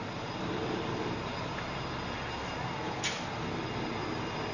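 Steady rumble of a fire truck's engine and road noise, heard riding on the open back of the slowly moving truck, with one sharp click about three seconds in.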